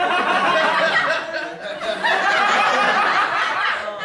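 People talking and laughing together, with chuckles mixed into the chatter.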